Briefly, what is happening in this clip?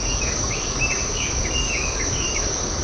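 Steady high-pitched shrilling of insects along the wooded lakeshore, over a low outdoor rumble.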